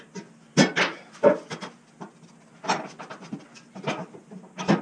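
Irregular knocks and scrapes of square steel tubing being handled on a workbench, with the loudest clanks about a second and one and a half seconds in and again near the end.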